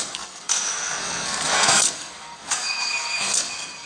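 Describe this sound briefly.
Automatic flat-surface labeling machine running.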